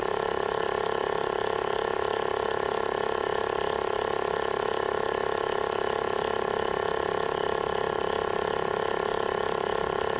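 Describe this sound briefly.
Portable electric tyre inflator's compressor running steadily, a constant motor whine with a strong mid-pitched hum.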